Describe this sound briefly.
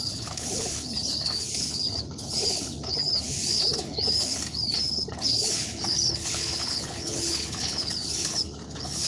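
Constant high, wavering twittering of small birds, with fantail pigeons cooing softly underneath.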